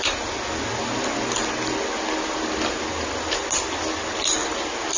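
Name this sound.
cardboard box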